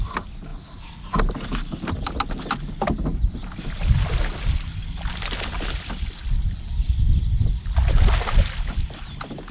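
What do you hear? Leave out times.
Scattered knocks and clicks of someone moving about on a small jon boat's deck while flipping a fishing rod, over a low rumble of water and wind around the hull.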